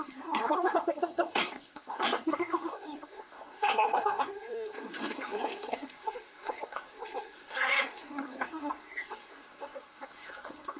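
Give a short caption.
A flock of domestic (deshi) chickens clucking.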